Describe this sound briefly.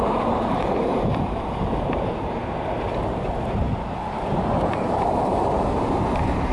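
Scooter rolling over a concrete sidewalk: a steady rumble from the wheels on the pavement, with an occasional louder knock over a joint or bump.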